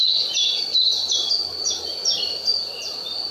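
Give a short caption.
A dense chorus of birds chirping and calling, over a continuous high trill that pulses rapidly and evenly.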